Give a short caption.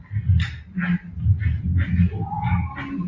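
Indistinct voices talking in the room, a run of speech that comes through as no clear words.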